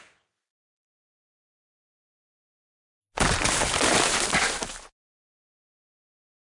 축구 태클하는 소리를 만들어봤습니다.
You can use the sound freely ( I made it )
누구나 쓸수 있는 무료음원입니다.
사운드가 도움이 되셨다면,
저희 유투브 채널 한번 방문 와주시면 감사하겠습니다 ^^
무료효과음, 무료BGM 꾸준히 업로드 하고 있으니 제 채널 한번 보고 가세요!!
감사합니다.
competition, football, game, goal, match, shouting, soccer, tackle, world-cup